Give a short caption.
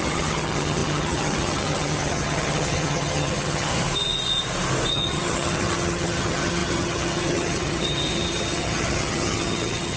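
Heavy truck engines running in street traffic: a steady low drone under constant road noise.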